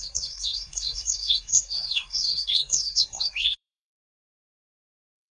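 Small birds chirping, many quick high chirps crowding over one another, cutting off suddenly a little before four seconds in.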